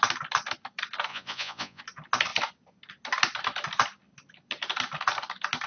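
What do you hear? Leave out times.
Typing on a computer keyboard.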